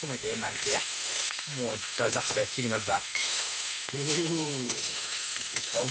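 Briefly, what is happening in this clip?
Potato pieces sizzling as they fry in oil in a black wok, while a spatula stirs and scrapes against the pan in repeated strokes.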